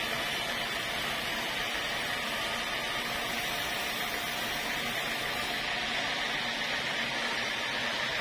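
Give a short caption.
Band sawmill running steadily, its blade ripping lengthwise through an acacia beam.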